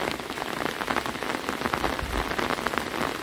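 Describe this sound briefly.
Steady rain, a dense hiss of falling water with many separate drop hits.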